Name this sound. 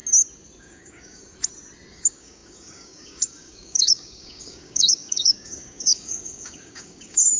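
hawfinch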